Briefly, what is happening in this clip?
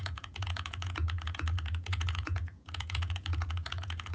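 Continuous fast typing on a custom mechanical keyboard: lubed Mashmellow R4 switches on a brass plate in a leaf-gasket, Viton O-ring mounted case with Leopold keycaps. Keystrokes clack in a dense stream, with a few brief pauses.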